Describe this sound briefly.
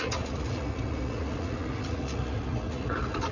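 Wires and terminals being handled at a boat's electrical bus bar.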